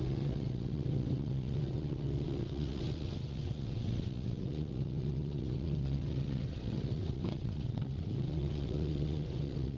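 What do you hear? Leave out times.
Quad ATV engine running steadily at low trail speed, heard from the rider's own machine.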